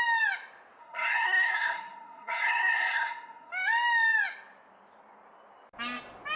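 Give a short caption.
Indian peacock calling.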